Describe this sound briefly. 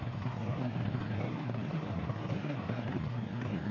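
Motorcycle engines running steadily as the bikes ride slowly across a large exhibition hall, the sound echoing off the hall.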